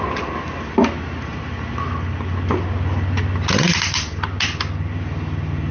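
Klein Tools MM325 multimeter's rotary selector dial clicking through its detents as it is turned to the DC amps range. A few scattered clicks are joined by a quick run of them about three and a half seconds in, over a steady low electrical hum.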